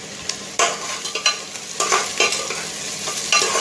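Chopped onion sizzling as it sautés in hot oil in a pressure cooker, stirred with a metal spoon that scrapes and knocks against the pot about six times.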